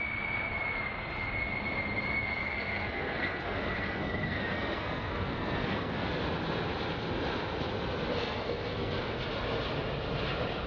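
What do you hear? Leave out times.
Boeing 747 (VC-25A) jetliner on landing approach with its four turbofan engines running: a steady rumble with a high engine whine that slowly falls in pitch as the aircraft flies past.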